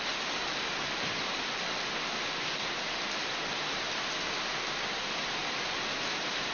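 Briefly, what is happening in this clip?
Steady rain falling on a corrugated metal roof overhead and on the wet ground, an even unbroken hiss with no let-up.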